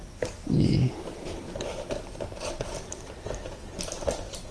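Small cardboard box being cut open with a small knife and its flaps worked open by hand: scattered scrapes, taps and clicks of cardboard, with a short low sound about a second in.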